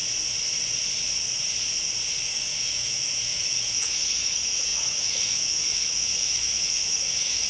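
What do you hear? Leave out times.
Steady high-pitched chorus of insects trilling without a break.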